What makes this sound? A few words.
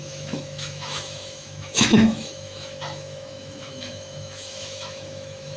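hum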